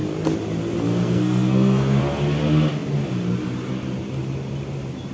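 A motor vehicle's engine passing by, swelling to its loudest about two seconds in and then fading away.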